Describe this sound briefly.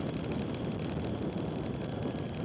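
Motorcycle engine running under way, with road and wind noise.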